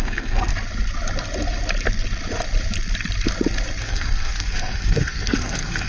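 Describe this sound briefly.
Muffled water noise from a camera held just below the surface in waves.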